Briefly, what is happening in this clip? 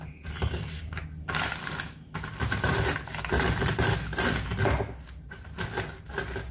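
Oreo cookies in a plastic bag being crushed under a stainless steel rolling pin: irregular cracking and crunching with crinkling plastic, and a few louder knocks of the metal pin on the counter.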